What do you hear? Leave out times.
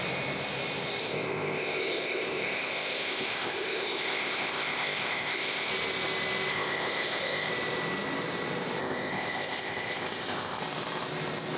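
Airbus A320's jet engines, an airliner landing, running loud and steady with a high whine that slowly falls in pitch.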